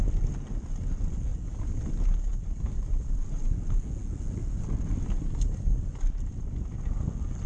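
Heavy wind rushing over the microphone of a fast-descending mountain bike, over a rough rumble of knobby tyres on a rocky dirt track, with a few sharp clicks and rattles from the bike.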